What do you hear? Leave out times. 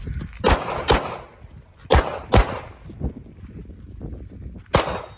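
Pistol shots fired on a USPSA stage, about ten in all. The first shots come in quick pairs.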